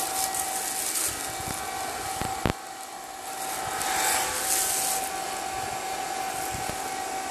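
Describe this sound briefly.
An electric blower-type motor running with a steady whine over a rushing-air noise.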